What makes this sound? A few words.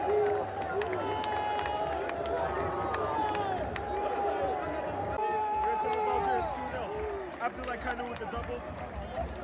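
crowd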